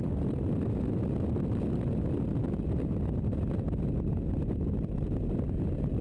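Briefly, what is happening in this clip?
Loud, steady low rumble of a Mazda MX-5 driven fast with its top down: wind buffeting the microphone, mixed with engine and road noise.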